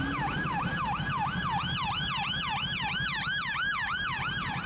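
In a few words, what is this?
police siren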